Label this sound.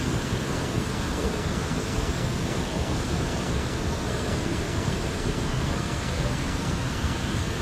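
rushing water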